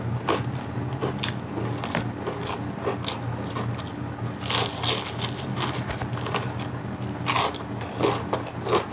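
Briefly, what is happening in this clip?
Close-up mouth sounds of eating crispy broasted fried chicken: irregular crisp crunches from biting and chewing the breaded skin. A steady low hum runs underneath.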